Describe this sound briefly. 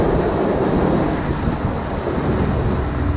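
A boat's motor running under way through flooded timber, with water rushing past the hull and wind buffeting the microphone.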